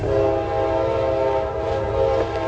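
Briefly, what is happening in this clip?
Amtrak Silver Star locomotive's air horn sounding for a grade crossing: several long blasts with short breaks and one short blast, over the low rumble of the approaching train.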